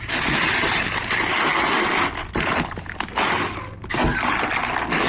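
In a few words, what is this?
plastic bag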